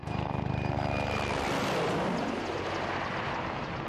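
Mi-24-type attack helicopter flying past low, its twin turboshaft engines and rotor loud and steady, with the rapid beat of the rotor blades.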